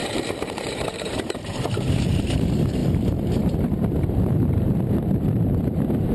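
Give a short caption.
Wind rushing over the microphone of a hang glider as it picks up speed for launch and climbs away.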